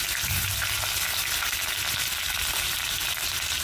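Cumin seeds and chopped ginger sizzling in hot oil in a kadhai: a steady frying hiss with scattered small pops and crackles.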